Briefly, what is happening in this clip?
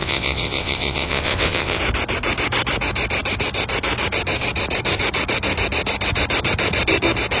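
Steady, rough rushing noise on a handheld camera's microphone, carried by someone walking.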